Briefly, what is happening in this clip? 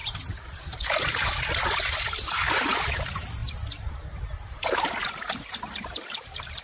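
River water splashing and sloshing as a person lies in it and wades through the shallows, over the steady run of the flowing stream.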